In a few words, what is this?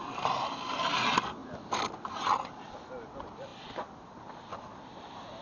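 handling noise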